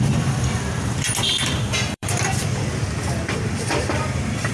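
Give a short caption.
Cooking at a gas stove.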